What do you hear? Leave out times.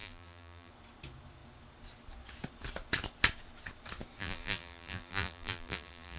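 Tarot cards being shuffled by hand.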